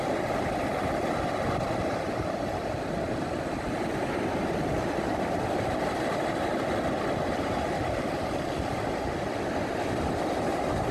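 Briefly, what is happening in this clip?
Surf on a beach: small waves breaking and washing ashore in choppy water, a steady rushing noise.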